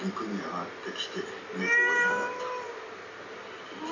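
A domestic cat gives one drawn-out meow about two seconds in, lasting about a second; it is the loudest sound here. Soft, low, voice-like murmurs come before it.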